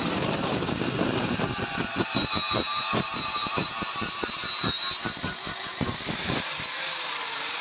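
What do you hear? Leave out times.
Angle grinder with an abrasive disc grinding a steel spear blade. The motor's steady whine dips in pitch again and again as the disc is pressed into the steel.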